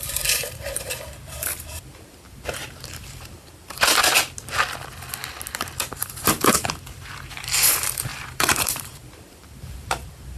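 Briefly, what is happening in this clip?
Hands pulling slime out of small plastic jars and stretching it: sticky crackling and tearing in clusters of sharp bursts.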